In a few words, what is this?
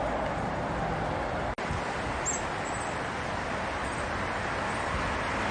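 outdoor ambience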